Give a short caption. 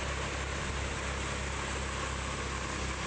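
Punni 4302 thresher running off a tractor's PTO while it threshes soybeans: a steady, loud mechanical din with a low throbbing rumble from the tractor engine and drive, and a dense hiss from the threshing drum and blower.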